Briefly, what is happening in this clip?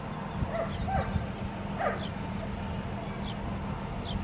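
A dog yipping: several short, high-pitched yips scattered through, over a steady low hum.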